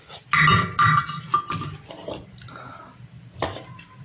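Two sharp metallic clinks with a brief ringing, a soldering iron set down in its stand, followed by lighter clicks and rattles of small circuit boards being handled.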